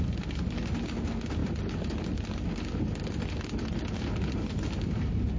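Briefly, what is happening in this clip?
Rain falling on a moving car and on the wet road, heard from inside the car's cabin, with a steady low rumble from the car and its tyres on the wet road.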